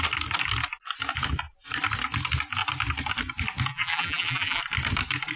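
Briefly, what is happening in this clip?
Typing on a small mechanical keyboard fitted with unlubed Cherry MX Black linear switches.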